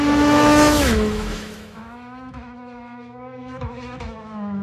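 A car passing at speed: its engine note builds and is loudest about a second in, then drops sharply in pitch as it goes by. A quieter engine note then carries on, wavering slightly in pitch.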